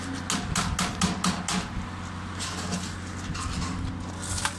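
Sharp metallic clicks from hand-tool work on sheet-metal ductwork: a quick run of about six, roughly four a second, then a few scattered ones, over a steady low hum.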